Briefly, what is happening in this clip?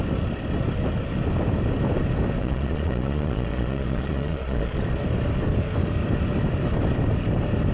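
Motorcycle being ridden: its engine runs steadily under a continuous rush of wind and road noise, heaviest in the low end.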